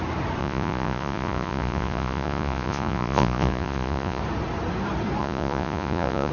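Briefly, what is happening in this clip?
Steady cockpit noise of an airliner taxiing: engines and air conditioning running.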